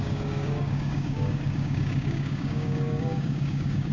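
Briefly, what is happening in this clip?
Diesel-electric locomotive hauling a freight train: a steady low engine drone with rough rumbling noise over it.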